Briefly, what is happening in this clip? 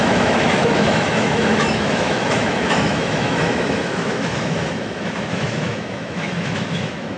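Freight train of covered hopper cars rolling past close by: a steady rumble of steel wheels on rail with a clickety-clack over the rail joints.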